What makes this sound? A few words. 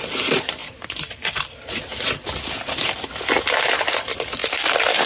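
plastic wrapping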